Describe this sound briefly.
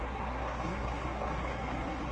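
Volvo FM 420 truck's six-cylinder diesel engine idling steadily.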